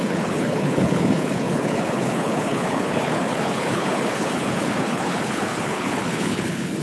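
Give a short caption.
Ocean surf breaking and washing up a sandy beach, a steady rushing noise with no single crash standing out.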